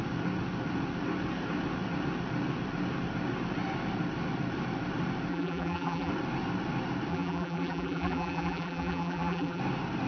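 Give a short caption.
Dense, steady drone of guitar noise run through effects pedals and loops.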